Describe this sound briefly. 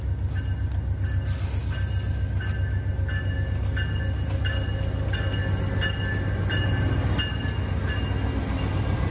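Amtrak GE P42 diesel locomotive on the Vermonter approaching and passing close, its engine rumbling and growing louder as it nears.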